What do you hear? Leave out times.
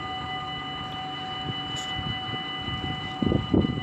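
Dutch railway crossing warning bells ringing steadily as the crossing closes, the signal that a train is approaching.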